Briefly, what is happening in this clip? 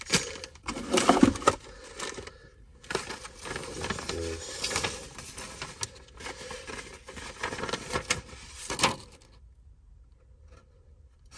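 Paper and plastic rustling and crinkling as things are handled and sorted out of a truck's centre console, with small clicks and knocks among them.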